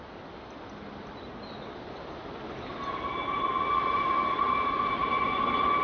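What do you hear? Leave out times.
Three-cylinder A1 Pacific steam locomotive 60163 Tornado, accelerating hard with a twelve-coach train, approaching and growing steadily louder.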